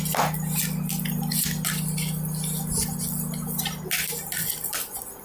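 Tarot cards being handled and laid down: scattered soft clicks and snaps, over a steady low hum that fades out about four and a half seconds in.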